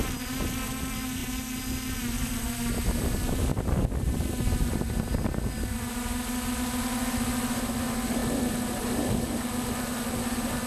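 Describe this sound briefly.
DJI Flamewheel multirotor's electric motors and propellers whining steadily, heard from the GoPro on board, with wind noise on the microphone.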